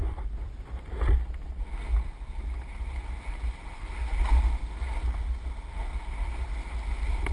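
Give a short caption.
Snow hissing and scraping under a rider's edges while sliding and turning down a steep, firm spring snow slope. Wind rumbles on the microphone throughout. A few sharp knocks break in.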